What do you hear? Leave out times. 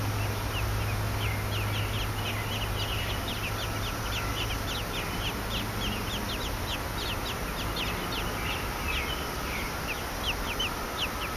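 American robin nestlings begging while a parent feeds them.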